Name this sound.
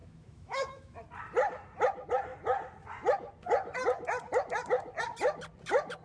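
dog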